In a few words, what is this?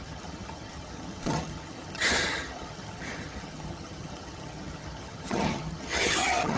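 laughter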